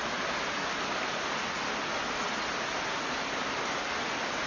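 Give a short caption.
Steady rushing of running water in a cave.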